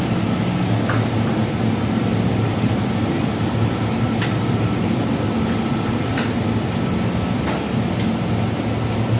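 Steady low hum of refrigeration from the glass-door freezer cabinets, with a faint thin whine above it and a few light clicks.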